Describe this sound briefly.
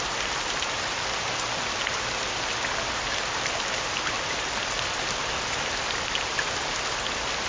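Steady falling rain: an even hiss of rain with scattered individual drop ticks, recorded as a rain soundscape.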